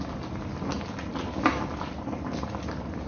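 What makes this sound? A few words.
boiling soup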